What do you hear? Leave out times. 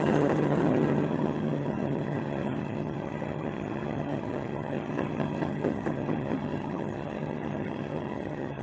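Freight train of open-top hopper cars rolling past at trackside: a loud, steady rumble of steel wheels on the rails.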